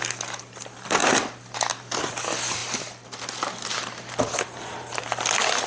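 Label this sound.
packaging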